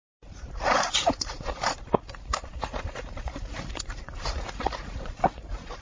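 Close-miked mouth sounds of eating saucy enoki mushrooms: wet smacks, slurps and chewing clicks in a quick, irregular run, starting about half a second in.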